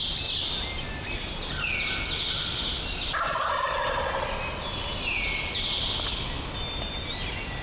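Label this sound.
wild turkey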